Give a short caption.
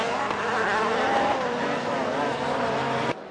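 Saloon race cars' engines at full throttle passing on the circuit.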